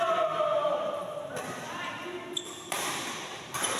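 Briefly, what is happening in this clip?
Badminton rally: sharp racket hits on the shuttlecock at irregular intervals, with players' voices and calls echoing in a large hall.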